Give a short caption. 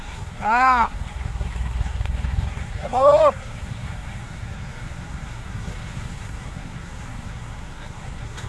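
Dump truck engine running at idle.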